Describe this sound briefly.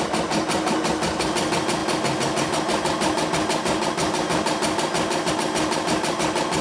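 CNY E960 computerized embroidery machine stitching steadily, its needle running at a fast even rhythm over a steady motor hum as it embroiders lettering.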